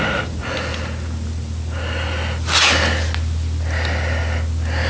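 A man breathing close to the microphone, with several breaths about a second and a half apart and one louder exhale about three seconds in, over a steady low hum.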